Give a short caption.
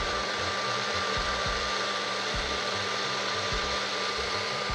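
Compact bullet-style personal blender running steadily, its cup pressed down onto the motor base, blending watermelon cubes with ice and liquor. The motor gives an even hum with a steady whine throughout.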